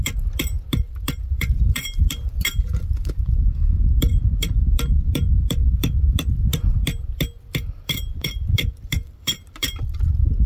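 Repeated hand-struck knocks on a hollow concrete block, about three sharp, ringing strikes a second, as the block is chipped away. The knocking pauses briefly twice near the end.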